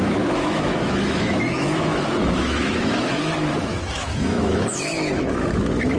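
Mercedes-AMG car doing a burnout: the engine revs up and down again and again while the spinning rear tyres screech. The sound cuts off suddenly near the end.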